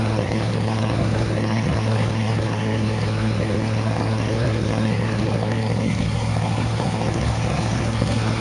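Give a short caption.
A 1984 Corvette's 5.7-litre Cross-Fire Injection V8 with straight-pipe exhaust, just started.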